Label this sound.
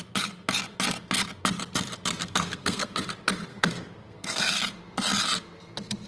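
frost scraping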